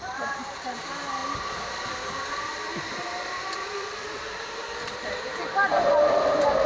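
Zipline trolley pulleys running along the steel cable, a steady metallic whine that rises slowly in pitch as the rider picks up speed and grows louder in the last couple of seconds.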